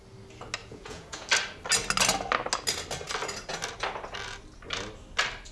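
Wooden backgammon checkers clacking against the board as they are moved, with dice thrown across the board; a quick run of sharp clicks and rattles starts about half a second in.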